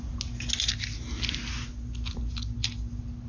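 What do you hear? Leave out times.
Silver coins and fractional silver rounds clinking against each other as they are handled and stacked in a palm: a few sharp separate clinks.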